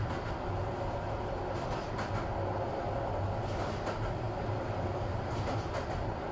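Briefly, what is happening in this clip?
Passenger train running at speed, heard from aboard: a steady rumble of the ride.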